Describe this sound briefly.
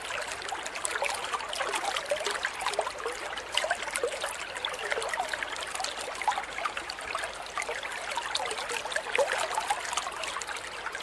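A thin stream of water from a spout falling into a koi pond, trickling and splashing steadily in a continuous patter of small splashes.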